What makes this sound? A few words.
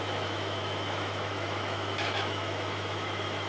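wood lathe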